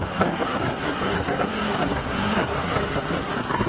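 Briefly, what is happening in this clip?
Motorboat running at speed, its engine drone mixed with the rush of water along the hull and wake.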